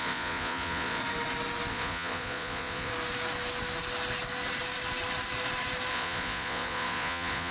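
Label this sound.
rotary tool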